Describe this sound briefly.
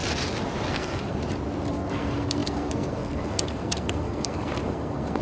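Hands working in a car's engine bay: jacket sleeves rustling, with scattered light clicks and scrapes of metal parts being handled. A faint low hum comes and goes in the background.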